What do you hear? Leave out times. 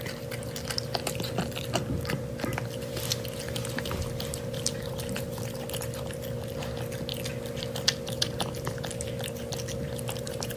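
A cat eating chunky wet cat food from a ceramic bowl: faint, irregular small clicks and smacks of chewing, over a steady low hum.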